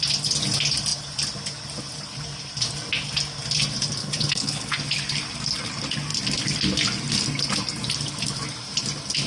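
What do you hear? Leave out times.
Kitchen tap running into a stainless steel sink while raw chicken is rinsed and rubbed by hand under the stream, with irregular splashes of water off the meat and hands.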